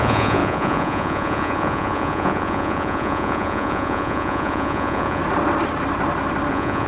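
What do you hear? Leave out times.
Ford 3600 tractor's engine running steadily as the tractor travels along a dirt track.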